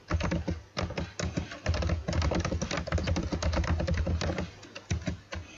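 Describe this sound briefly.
Typing on a computer keyboard.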